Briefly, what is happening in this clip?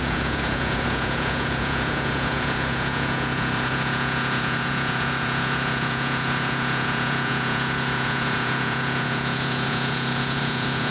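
An engine idling steadily, holding the same speed throughout.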